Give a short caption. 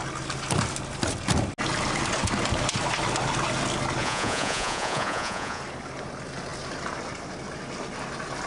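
Water rushing and splashing around a boat's stern, over a steady low motor hum.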